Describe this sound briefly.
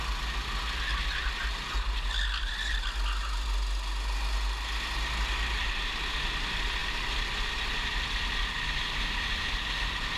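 Racing kart engine running hard, heard from the kart itself. Its pitch dips and climbs back several times as the kart slows into corners and accelerates out, over a heavy low rumble.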